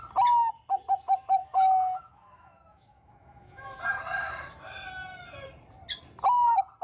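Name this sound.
zebra dove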